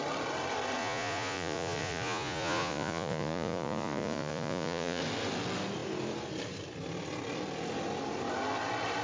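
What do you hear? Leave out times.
Several racing riding lawn mowers running flat out on a dirt oval, their engines swelling louder and fading as the pack comes round and passes.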